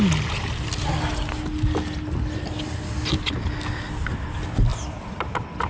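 Knocks and thumps on a bass boat's carpeted deck as a landing net with a bass in it is brought aboard and set down, the loudest thump about four and a half seconds in, followed by several lighter clicks. A low rumble of wind on the microphone and a faint steady hum run underneath.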